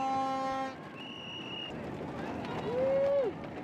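A horn sounds a steady, rich blast that stops about a second in, followed by a short high steady tone and, near three seconds, a brief tone that bends up and then falls, over crowd noise.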